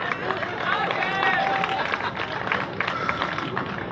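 Small outdoor crowd reacting: scattered hand claps and voices calling out.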